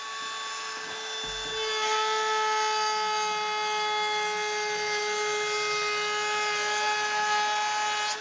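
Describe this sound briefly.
Einhell TP-ET 18 Li BL cordless brushless palm router whining steadily at about 30,000 RPM, louder and rougher in two stretches while its chamfer bit cuts along the edge of a pine board.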